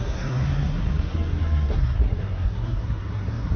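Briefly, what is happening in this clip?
Road traffic passing on a city street: cars and a van driving by, with steady engine and tyre noise.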